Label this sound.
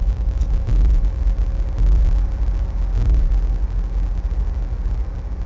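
car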